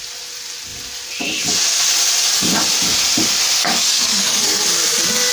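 Chopped tomatoes added to hot oil and spice paste in a frying pan: loud sizzling starts about one and a half seconds in, while a wooden spatula stirs and knocks against the pan a few times.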